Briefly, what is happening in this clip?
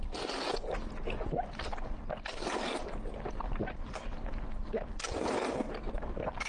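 Close-miked eating: noodles in black bean sauce slurped in several quick sucks, with wet chewing and small mouth clicks between.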